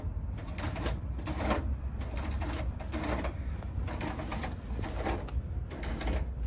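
The cable brake system of a 1949 Volkswagen Beetle, with its brake pedal being pumped: repeated light clicks and knocks from the pedal and cable linkage, about two a second, over a low steady rumble.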